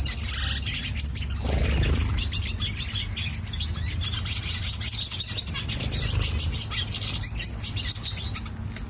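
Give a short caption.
A mixed flock of small aviary finches chirping and twittering together: a dense, continuous chatter of short high calls and trills.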